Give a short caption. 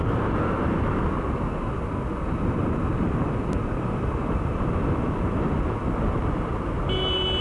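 A motorcycle running on the move, with wind buffeting the microphone and road noise as one steady low rush.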